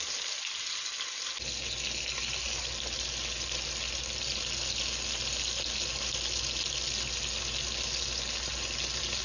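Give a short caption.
Flour-coated meatballs sizzling as they fry in oil in a pot, a steady hiss.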